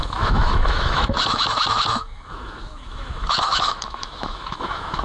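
Airsoft gunfire: a quick run of sharp snapping shots about a second in, then a short burst of three near the four-second mark, with wind rumbling on the microphone at the start.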